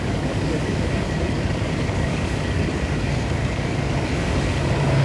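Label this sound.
surf, traffic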